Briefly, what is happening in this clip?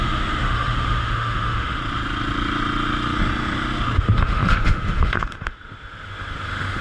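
KTM EXC enduro motorcycle engine running at riding speed, heard from a camera on the bike with wind rushing over the microphone, the revs rising and falling with the throttle.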